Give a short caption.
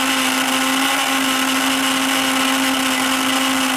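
Small electric motor of a toy roto painting (spin-art) machine running steadily on its slow setting, spinning the paint card: an even hum with a steady whine.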